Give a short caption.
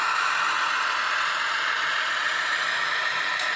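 Kaluga shunting locomotive running.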